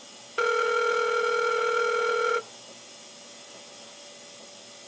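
Telephone ringback tone heard over the line: one steady ring lasting about two seconds, the signal that the call is ringing at the other end.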